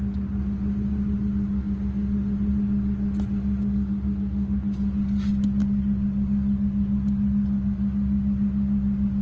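Engine idling steadily: a low rumble under a strong, unbroken hum, with a few light clicks.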